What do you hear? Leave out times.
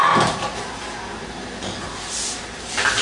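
Handling a wristwatch and its small box while unpacking it.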